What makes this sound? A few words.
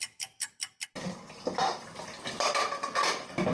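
clock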